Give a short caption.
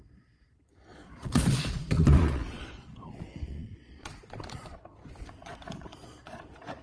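A 30 Degrees North DTT 1/5-scale RC truck being turned over and set down.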